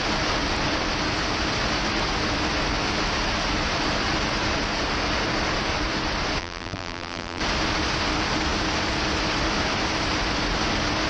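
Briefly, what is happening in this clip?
Kawasaki Ultra 300X jet ski running steadily at speed, its supercharged four-cylinder engine a low, even drone under a loud, constant rush of wind and water.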